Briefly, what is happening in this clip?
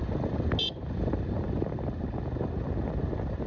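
Motorcycle engine running while the bike is ridden along a road, with wind rushing over the microphone.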